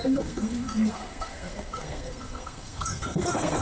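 Goats bleating: a fainter call at the start and a loud, long bleat near the end.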